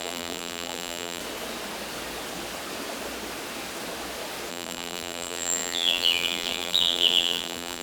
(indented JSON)
{
  "title": "Surjoux, France - Near the river",
  "date": "2017-06-13 20:40:00",
  "description": "At the end of this path, there's a big fall called Le Pain de Sucre. In french it means the sugar bread. It's because there's an enormous concretion like a big piece of sugar. Here the sound is the quiet river near the fall, with discreet birds living near the river.",
  "latitude": "46.02",
  "longitude": "5.81",
  "altitude": "306",
  "timezone": "Europe/Paris"
}